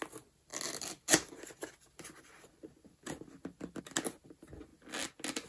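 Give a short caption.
Cardboard keyboard packaging being handled and opened: the box rubbing and scraping as it is turned and its sleeve slid off, with scattered taps and knocks.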